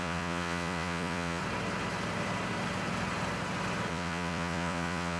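Fire trucks' engines running steadily: a constant drone of engine and machinery noise with a steady hum, and a short click near the end.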